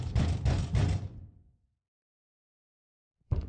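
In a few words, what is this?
banging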